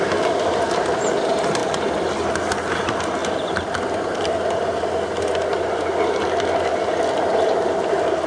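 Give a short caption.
G-scale model diesel locomotive running steadily along garden track with a freight train: a steady motor-and-gear whir with faint clicks from the wheels on the rails.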